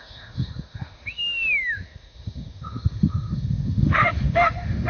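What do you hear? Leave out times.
Cattle dog barking in short single barks.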